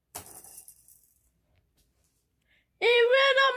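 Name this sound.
child voice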